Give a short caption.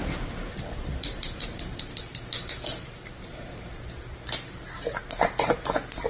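Light, rapid plastic clicks in two runs as a round plastic setting-powder jar is handled and its screw lid twisted open, with long fingernails tapping against the case.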